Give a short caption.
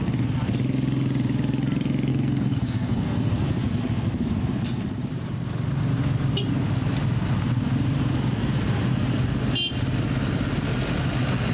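Light diesel trucks and a stream of motorcycles running past at close range: a continuous mix of engine noise.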